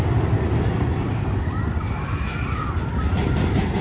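Steady, loud rumble of the Anaconda steel roller coaster's train running along its track.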